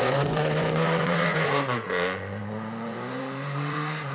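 Car engine revving hard as the car slides in circles on snowy mud. The revs sag about one and a half seconds in, then climb and hold high.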